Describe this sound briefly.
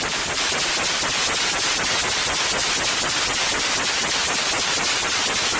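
Static.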